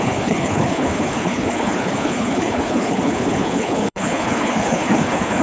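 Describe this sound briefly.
Steady rush of a rocky stream or waterfall, broken by a few very short gaps.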